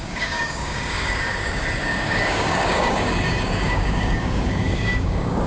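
Road and engine noise of a moving car in traffic, heard from the car as it drives, growing louder as it gathers speed, with a steady high whine from just after the start until about a second before the end.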